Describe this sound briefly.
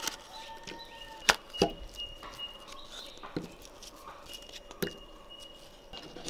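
Knife cutting fresh coconut flesh into small pieces.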